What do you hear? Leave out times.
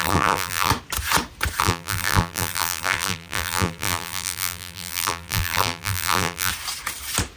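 Tarot cards being shuffled by hand.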